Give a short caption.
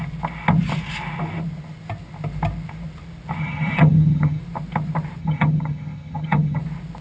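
Groppo Trial ultralight's engine and propeller running with a steady low drone.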